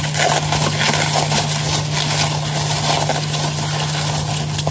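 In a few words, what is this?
bubble wrap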